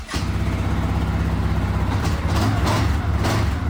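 An engine running at a steady low pitch, with a few short, sharp sounds over the middle of it.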